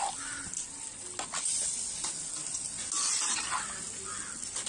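Metal ladle scraping and stirring chicken pieces in masala in a kadai, with the masala sizzling throughout. There are a few scrapes against the pan, the loudest about two and a half seconds in.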